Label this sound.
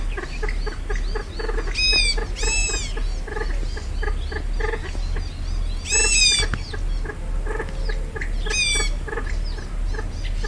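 bird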